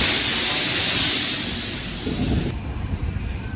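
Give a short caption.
Steam hissing from the cylinder drain cocks of Talyllyn Railway No.1 'Talyllyn', an 0-4-2 saddle-tank narrow-gauge steam locomotive, as it moves off light engine, over a low rumble.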